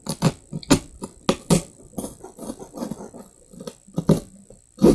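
Knife sawing through a cardboard box: irregular crunching strokes in two spurts with a lull between, loudest near the end.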